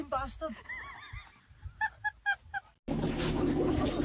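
A person's short, high-pitched frightened cries fade out just after a scream. About two seconds in come four quick high yelps in a row. The sound cuts off abruptly near the end and faint room noise follows.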